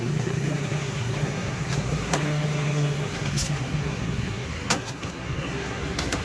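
Electric cup sealer machine sealing a plastic drink cup: a steady motor hum with several sharp clicks, the hum loudest about two and a half seconds in. Road traffic runs underneath.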